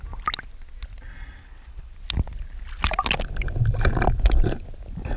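Water splashing and bubbling around an underwater camera as a spearfisher dives with a speargun, with a few sharp clicks and knocks and a louder churning stretch from about two and a half to four seconds in.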